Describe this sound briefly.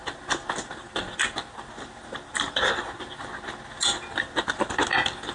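Close-up eating sounds: irregular small clicks, crackles and mouth smacks of chewing and of fingers handling and stripping boiled leafy vegetable stems.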